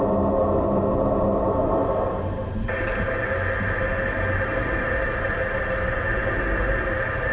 Water running through apartment building pipes and plumbing
I was in my sound booth (a walk in closet) recording voice overs when someone in an adjacent room or apartment used water in a bathroom. Sounds to me like the start of water flow after a toilet flush and then a separate water flow starting in the sink as the person washed their hands.
Recorded on a Neumann TLM 103 microphone through a Zoom H6 interface.
drain, water-pipe, sewage, field-recording, apartment-building, plumbing, pipes, flow, water, pipe, water-flow, urban